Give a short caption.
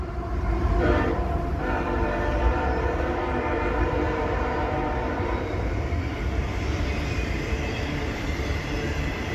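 Double-stack intermodal freight train passing: the diesel locomotive's multi-chime horn sounds in several blasts over the engine rumble.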